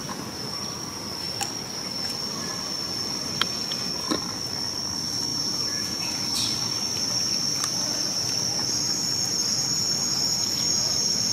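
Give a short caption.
Steady high-pitched insect chorus that grows gradually louder, with a few faint scattered clicks.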